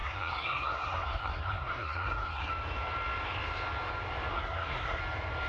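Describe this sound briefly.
Rolls-Royce Trent 700 turbofans of an RAF Airbus A330 MRTT Voyager at takeoff power during the takeoff roll.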